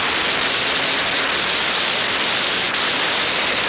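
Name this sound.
wind noise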